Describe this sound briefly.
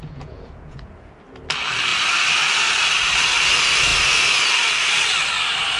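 A few light clicks of a screw and bracket being handled.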